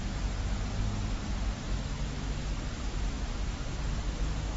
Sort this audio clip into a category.
Soundscapes > Nature